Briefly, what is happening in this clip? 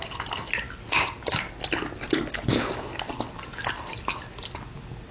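A dog eating chicken soup from a ceramic bowl, lapping broth and chewing chicken pieces: wet slurps, smacks and clicks in irregular bursts, with a few sharper clicks standing out.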